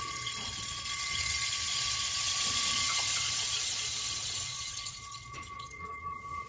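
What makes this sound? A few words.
rain stick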